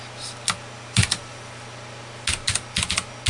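Computer keyboard keystrokes, slow typing: a few separate clicks in the first half, then a quicker run of keystrokes in the second half, over a steady low hum.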